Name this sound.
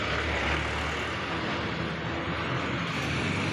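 jeepney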